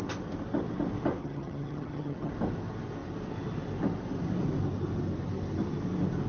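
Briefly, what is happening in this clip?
Passenger railcar riding on the rails, heard from inside the car.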